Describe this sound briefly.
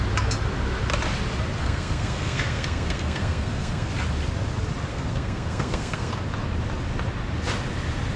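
A knife cutting pineapple on a cutting board, giving irregular sharp taps and clicks, over a steady low rumble of background noise.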